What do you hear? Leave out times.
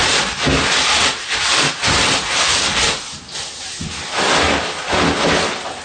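Cloth rag scrubbed back and forth over plastic sheeting on a tabletop.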